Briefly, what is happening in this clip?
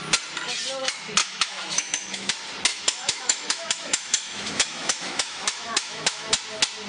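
Hand hammer striking the seam of a rolled stainless steel sheet laid over a steel bar, closing the body of a milk can.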